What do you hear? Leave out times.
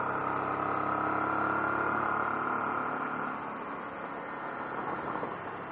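Honda NT700V's V-twin engine running at road speed, its note rising and falling as the throttle opens and closes through the curves, with several brief dips.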